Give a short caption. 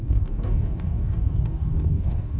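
Car cabin road noise: a steady low rumble of the engine and tyres rolling over a snow-covered road, with scattered short crackling clicks throughout.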